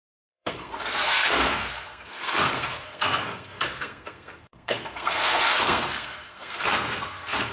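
Rope being hauled through a pulley on a drop test tower, likely to raise the drop weight again. It comes as a series of rasping swells roughly a second apart, each rising and fading.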